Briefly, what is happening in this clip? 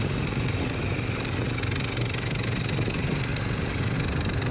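Engine of a motorized snow tow running steadily while it pulls a sled across a snow-covered frozen lake, with a continuous loud rush of travel noise.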